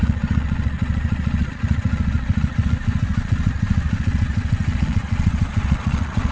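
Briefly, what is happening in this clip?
2015 Triumph Bonneville T100's air-cooled parallel-twin engine idling steadily, a low even rumble.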